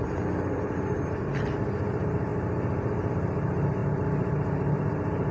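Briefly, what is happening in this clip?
Mercedes-Benz Citaro O530 city bus's engine running steadily, heard from inside the rear of the passenger cabin as the bus moves, with a few faint rattles.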